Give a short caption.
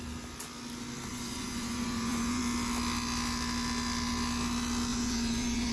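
Outdoor air-conditioning condensing unit running, a steady compressor hum under the whoosh of its fan.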